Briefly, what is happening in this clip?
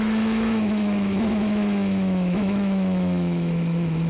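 Formula Renault 2000 single-seater's 2-litre four-cylinder engine heard onboard at racing speed.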